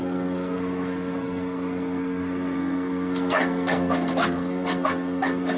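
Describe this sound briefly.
The small gasoline engine of a DK2 Power wood chipper runs steadily.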